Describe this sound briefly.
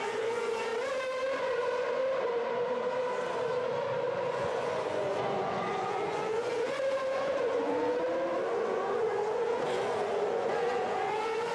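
2010 Formula One cars' 2.4-litre V8 engines at high revs, braking and accelerating past one after another. The overlapping engine notes keep rising and falling through the gear changes, and the sound never stops.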